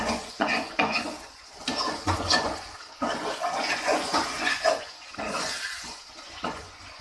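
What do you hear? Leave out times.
Metal ladle stirring thick chicken gravy in a steel pot: irregular wet sloshing and squelching strokes as the gravy and leg pieces are turned over.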